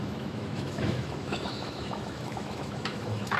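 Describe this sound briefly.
Curry simmering in an open pan: a steady low hiss with scattered soft bubbling pops.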